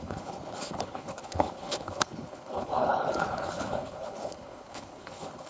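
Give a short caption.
Footsteps of a person walking over a dry forest floor of needles and twigs, uneven, with a few sharper clicks and snaps among them.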